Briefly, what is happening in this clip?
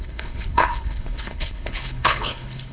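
Pickleball paddles striking the hard plastic ball in a rally.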